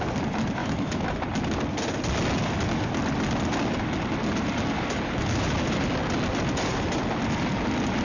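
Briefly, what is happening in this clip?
Loud fireworks display: aerial shells bursting and crackling in rapid, overlapping succession, an almost unbroken barrage of bangs.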